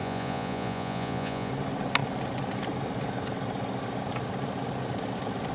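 Vehicle engine idling with a low, steady hum, heard from inside the cab. A single faint click about two seconds in.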